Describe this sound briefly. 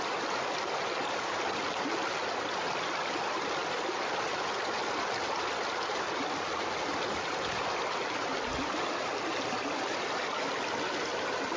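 Fast-flowing mountain stream rushing steadily, an even, unbroken water noise.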